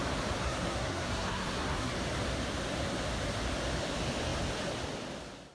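Ocean surf rushing steadily with waves breaking, mixed with wind rumbling on the microphone; it fades out to silence about five seconds in.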